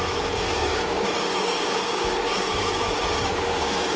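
Laser engraving machine running as it burns lettering into end-grain hardwood: a steady fan-like hiss and hum with a constant mid-pitched tone, the hiss thinning briefly about once a second.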